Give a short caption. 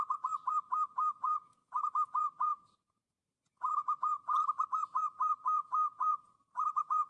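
Zebra dove (perkutut) calling.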